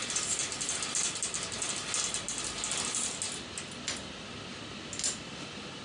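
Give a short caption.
A zebra roller blind being raised by its cord.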